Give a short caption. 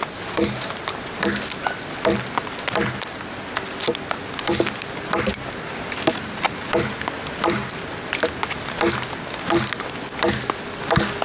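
Gränsfors Bruk Scandinavian Forest Axe chopping into a dead but still solid log.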